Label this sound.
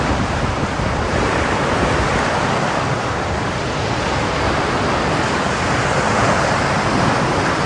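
ocean waves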